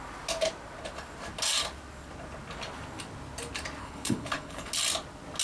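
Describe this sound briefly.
Ratchet wrench clicking in short runs, with scattered sharp metal clicks and knocks, as the cylinder-head nuts of a small marine diesel are snugged down lightly to seat the head.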